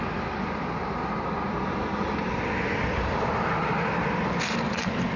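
A steady low rumble of outdoor background noise, with two short sharp crunches close together near the end.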